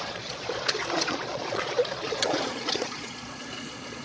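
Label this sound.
waves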